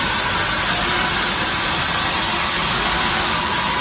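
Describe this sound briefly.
Automatic in-line PCB depaneling router running: a steady hiss with a faint high whine, from the router spindle and machine working over a panel of circuit boards.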